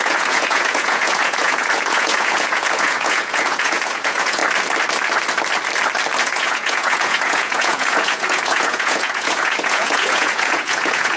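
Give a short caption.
Small crowd applauding steadily, many hands clapping at once in a sustained round of applause.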